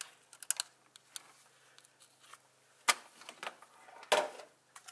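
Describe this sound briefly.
Hand socket ratchet clicking as bolts on the timing chain tensioner are undone, with scattered metallic clinks and knocks of tools.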